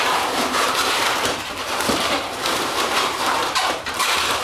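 Latex twisting balloons squeaking and rubbing against each other, a dense run of rubbery creaks and scrapes as they are pressed, twisted and tied together by hand.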